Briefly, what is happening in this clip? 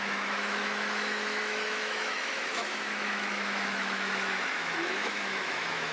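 Turbocharged Mazda MX-5 (Miata) four-cylinder engine, with a Garrett 2860R turbo and a 3-inch stainless turbo-back exhaust, running hard on a chassis dyno. It holds a steady engine speed.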